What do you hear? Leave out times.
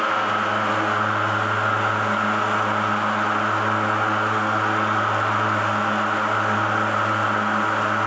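Handheld pulse-jet thermal fogger running at a steady, loud drone: a strong low hum with a hiss above it, unchanging throughout.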